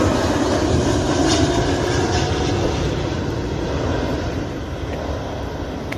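Jet engine roar of an Airbus A330-343 with Rolls-Royce Trent 700 engines on landing approach, a steady rumble that slowly fades as the airliner passes and moves away.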